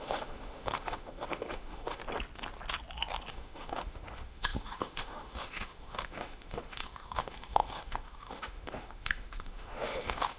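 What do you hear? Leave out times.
Close chewing and crunching of crispy fried Vietnamese spring rolls (chả giò) in rice-paper wrappers, rolled in lettuce and herbs: a steady run of small crisp crackles.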